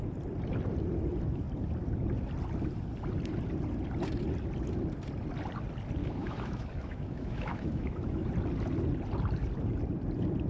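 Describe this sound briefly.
Wind on the microphone over small waves lapping in shallow water.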